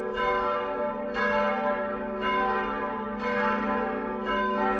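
Church bells pealing, a new stroke about once a second ringing on over the previous ones.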